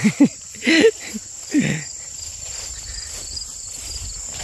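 Steady high-pitched chorus of insects in a grassy meadow, with a man's voice in three short bursts in the first two seconds, then footsteps swishing through tall grass.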